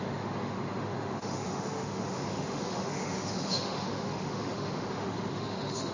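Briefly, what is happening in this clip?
An engine idling steadily, with a few brief high chirps over it.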